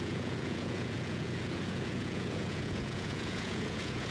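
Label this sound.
aircraft engine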